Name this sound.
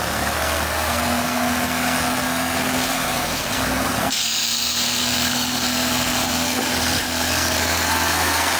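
railcar engine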